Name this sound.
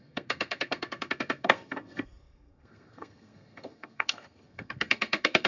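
clicking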